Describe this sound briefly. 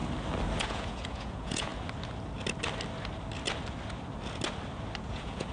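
Bushcraft knife whittling a thin wooden stick.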